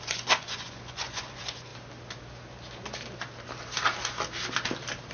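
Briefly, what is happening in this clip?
Paper banknotes rustling as they are handled and tucked into the vinyl pockets of a ring-binder cash budget book, with pages turned over, in scattered crisp rustles and a few sharp clicks.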